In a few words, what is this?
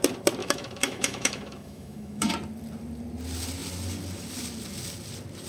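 ladle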